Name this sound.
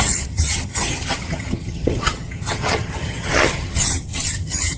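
aerosol spray can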